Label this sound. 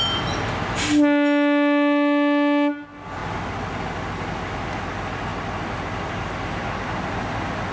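diesel locomotive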